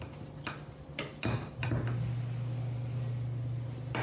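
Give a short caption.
Metal spatula clinking and scraping against a glass baking dish as it cuts into a layered pudding dessert.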